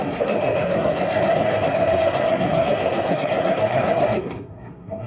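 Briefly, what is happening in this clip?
Electric domestic sewing machine stitching a fabric hem.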